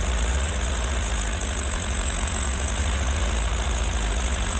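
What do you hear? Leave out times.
New Holland L85 tractor's turbo-diesel engine running steadily under load while driving a PTO snowblower through wet, heavy snow.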